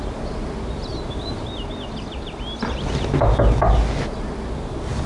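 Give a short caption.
Knocking on a wooden door: three quick raps.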